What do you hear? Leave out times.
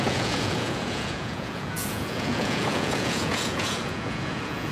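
Double-stack container cars of a CSX intermodal freight train rolling past: a steady rumble and rattle of steel wheels on rail, with repeated clicks as the wheels cross rail joints.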